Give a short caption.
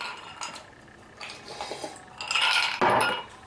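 Close-miked eating and drinking sounds: a few short sips and mouth noises from drinking out of a glass and chewing, with a glass being handled.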